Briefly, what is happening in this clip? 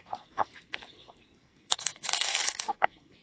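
Close handling of an opened freshwater mussel and its pearls: scattered sharp clicks and taps of pearls and shell, with small wet tearing sounds from the flesh, and birds chirping in the background.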